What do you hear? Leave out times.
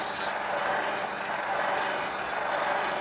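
Stepper and servo motors and 3D-printed parts of a motorised light machine running.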